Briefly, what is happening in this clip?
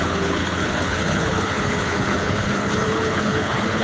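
Caterpillar 320B hydraulic excavator's diesel engine running steadily while it works demolition debris.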